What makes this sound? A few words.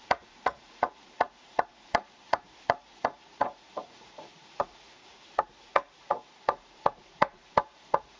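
hammer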